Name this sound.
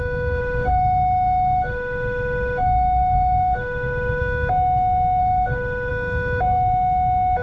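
level-crossing siren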